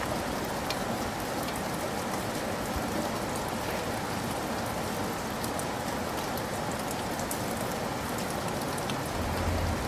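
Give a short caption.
Steady rain.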